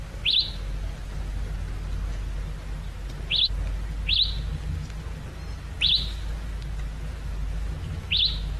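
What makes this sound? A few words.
bird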